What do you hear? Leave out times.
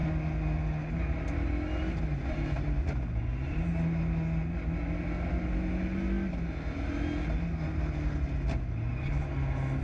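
Lancia Delta Integrale Group A's turbocharged four-cylinder engine driven hard, heard from inside the cabin: the revs climb and fall again and again, with sharp drops at lifts and gear changes.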